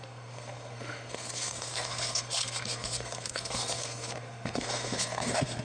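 Cardboard booster box being handled, fingers working at its flaps: rustling and scraping of the card with many sharp clicks, starting about a second in.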